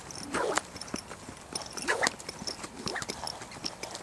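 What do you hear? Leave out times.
Quarter Horse colt cantering loose on sandy dirt footing, hoofbeats thudding in the three-beat rhythm of the gait.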